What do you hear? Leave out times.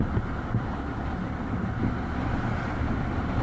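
TVS NTorq 125 scooter on the move, its single-cylinder four-stroke engine running steadily under wind and road noise as it picks up speed.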